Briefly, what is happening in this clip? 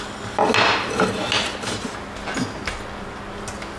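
Thin wooden strips of a small box frame handled on a wooden workbench: scattered sharp wooden knocks and clacks as the pieces are set down and fitted together, with rubbing and scraping of wood on wood between.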